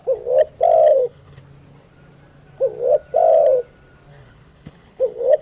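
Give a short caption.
Spotted dove (tekukur) cooing.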